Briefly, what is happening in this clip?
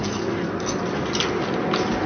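Noodle-eating sounds.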